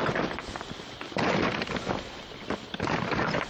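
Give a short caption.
Footsteps of people walking on the rocky floor of a mine tunnel, an uneven series of short scuffs and treads.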